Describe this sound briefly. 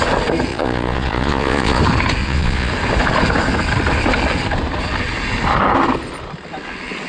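Wind rushing over the microphone of a moving camera.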